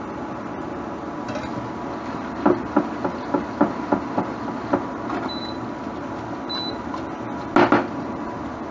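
Metal tongs clacking against a frying pan while spaghetti is tossed in sauce: a run of quick clicks, about three or four a second, then a loud double clack near the end. Two short high beeps come in between, over a faint steady hum.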